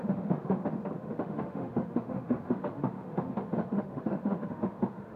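MBTA Red Line subway train running, its wheels clattering over the rails in rapid, uneven knocks over a steady low hum.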